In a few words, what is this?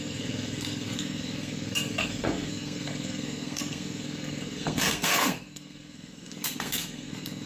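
impact wrench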